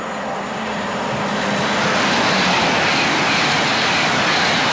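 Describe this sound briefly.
Great Western Railway Intercity Express Train passing through a station at speed: the rush of wheels on rail and air builds as it approaches, is loudest as the carriages pass, and eases off as it goes by.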